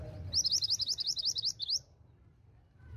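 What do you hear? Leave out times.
Female mountain minivet ('mantenan gunung') calling.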